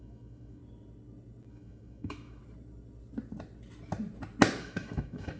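Handling of a plastic whey protein tub and scoop: scattered light clicks and knocks, then a single sharp snap about four and a half seconds in as the lid is put back on the tub, over a steady low hum.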